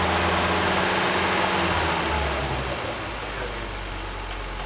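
Holden Gemini's small four-cylinder engine running fast after being started, then stepping down to a lower, steady idle about halfway through as it warms up.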